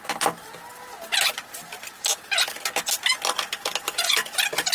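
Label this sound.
hammer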